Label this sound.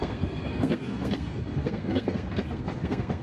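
passenger train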